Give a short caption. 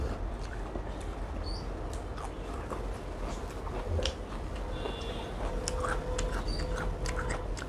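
Close-up mouth sounds of a person biting and chewing cucumber slices and biryani rice: many small clicks and crunches throughout.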